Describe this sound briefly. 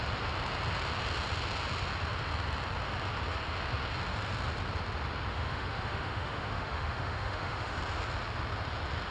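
Space Launch System RS-25 liquid-hydrogen/liquid-oxygen rocket engine firing steadily in a hot-fire test: a continuous deep rumble under a dense hiss, holding level with no change in thrust.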